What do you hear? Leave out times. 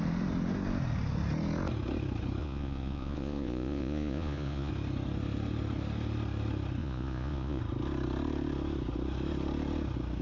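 Dirt bike engine running steadily.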